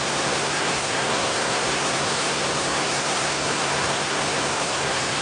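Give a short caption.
Loud, steady rush of flowing water.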